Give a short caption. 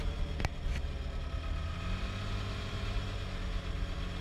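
Adly Hurricane 320 quad's engine running steadily as it rides.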